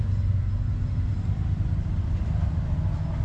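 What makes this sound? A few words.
traffic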